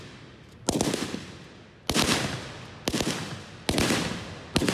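Single gunshots, about one a second, five in all, each followed by a long echoing decay.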